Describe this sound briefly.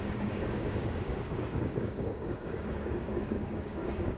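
Freight train of loaded high-sided open-top trash cars rolling past close by: steady wheel-and-rail rumble with repeated clickety-clack of wheels over rail joints and a low hum that comes and goes.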